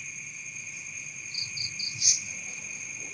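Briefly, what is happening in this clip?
Night insects, crickets among them, in a steady high-pitched drone.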